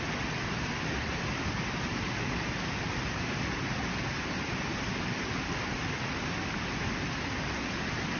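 Small waterfall pouring over rocks into a pool and cascading on downstream: a steady rushing hiss with no breaks.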